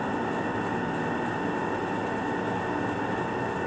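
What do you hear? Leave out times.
Cazeneuve HB 575 20 x 50 inch geared-head engine lathe running under power: a steady machine hum with a few constant tones, holding the same pitch throughout.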